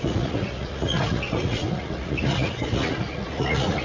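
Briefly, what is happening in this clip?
Freight train of tank wagons rolling past, its wheels clacking over the rail joints in a regular beat over a steady rumble.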